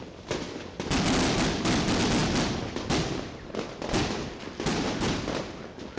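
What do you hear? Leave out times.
Aerial fireworks going off in quick succession: many loud bangs and pops overlapping.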